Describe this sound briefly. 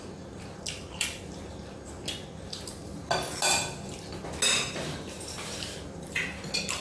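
Metal spoons and forks clinking and scraping against ceramic plates while eating: a dozen or so sharp, irregular clinks.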